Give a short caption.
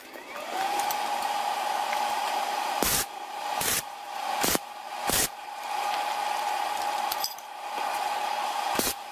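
Electric arc welder tack-welding steel L-angle pieces onto a driveshaft tube: a long stretch of steady crackling arc noise.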